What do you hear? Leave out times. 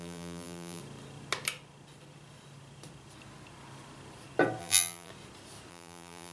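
A handful of light metallic clinks and taps.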